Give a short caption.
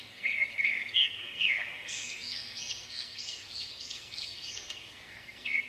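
Songbirds singing.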